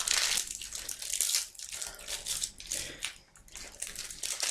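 Irregular crackling and crunching as a Violet Crumble honeycomb chocolate bar is broken apart in its crinkly wrapper.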